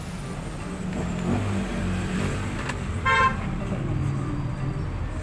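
A vehicle horn gives one short toot about halfway through, over a steady low rumble.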